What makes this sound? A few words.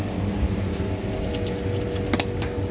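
machine hum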